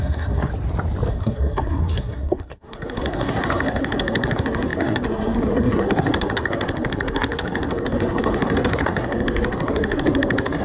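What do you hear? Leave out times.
Steady noise of a small boat on the water.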